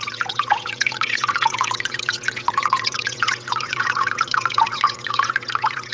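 Aquarium water trickling and bubbling in quick, irregular drips and splashes, over a steady low hum.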